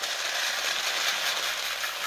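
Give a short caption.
Dried black-eyed beans pouring from a plastic packet into a plastic bowl, a dense rattle of many small hard beans landing.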